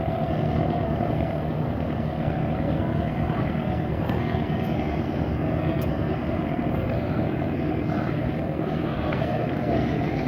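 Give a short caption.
A motor idling: a steady low engine rumble that neither rises nor falls.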